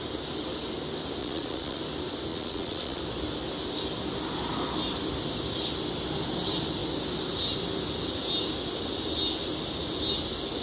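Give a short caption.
Insects calling.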